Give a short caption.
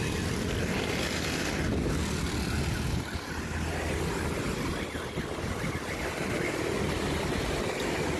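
Busy road traffic: motorbike and truck engines running with a steady low rumble, heard from a moving bicycle in the flow of traffic.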